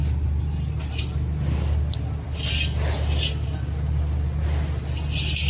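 A steady low hum with scattered rustling and scraping noises that come and go, the loudest about three seconds in and near the end.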